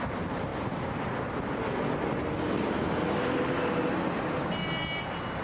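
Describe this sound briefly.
Diesel engines of asphalt paving machinery (paver, tipper truck, tandem rollers) running steadily, their pitch rising and falling as the machines work.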